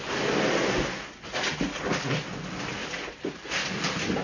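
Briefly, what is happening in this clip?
Large cardboard box being handled on carpet: its flaps pulled open and the box shifted, a run of irregular rustles, scuffs and light knocks.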